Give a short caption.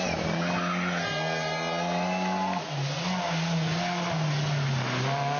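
Rally car engines revving hard through a stage corner. The engine note drops and climbs again several times as the drivers lift and change gear.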